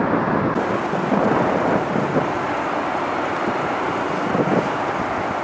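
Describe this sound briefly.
Steady outdoor roar of airport jet noise and road traffic, with gusts of wind buffeting the microphone.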